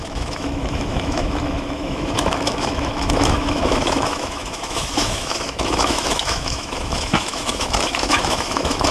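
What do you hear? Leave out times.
Mountain bike rolling down a rough dirt trail: tyres crunching over gravel, rocks and dry leaves and the bike rattling over bumps, with a steady low rumble of wind on the microphone.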